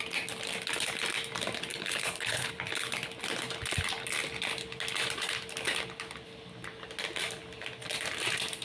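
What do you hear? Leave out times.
Cardboard box and clear plastic packaging of a speedcube being handled and opened.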